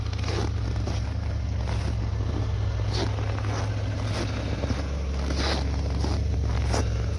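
Footsteps squeaking and crunching in hard-frozen snow, about one and a half steps a second, over the steady low hum of a Hyundai Santa Fe Classic V6 idling just after a cold start at −32 °C.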